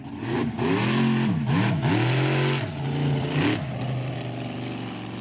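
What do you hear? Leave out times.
Mega mud truck's engine revved hard again and again, its pitch sweeping up and down.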